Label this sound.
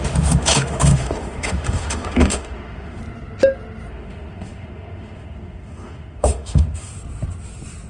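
keys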